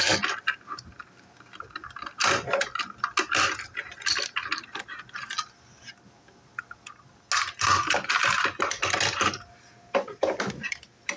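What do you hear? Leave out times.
Hard plastic parts of a battery-powered toy train engine handled and fitted together by hand: bursts of quick clicking and rattling.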